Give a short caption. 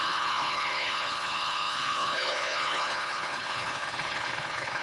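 Motorcycle engine with a Creampie muffler on a roller dyno, doing dyno pulls.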